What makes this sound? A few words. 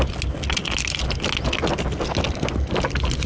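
fishing tackle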